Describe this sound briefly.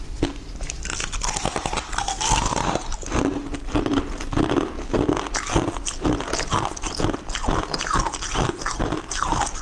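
Chunks of frozen passion fruit ice being bitten and chewed: dense, steady crunching and crackling, close to the microphone.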